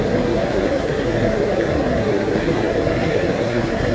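River water rushing steadily over a weir, a constant roar of churning water.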